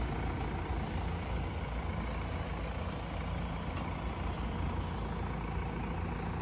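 Diesel engines of a Preet and a Farmtrac 6055 tractor running steadily under load as they haul three loaded trolleys through mud, a continuous low hum.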